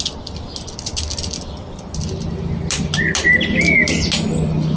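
Scattered sharp plastic clicks as the joints and wing pieces of an Iron Man action figure are moved by hand, with a few faint bird chirps a little past the middle.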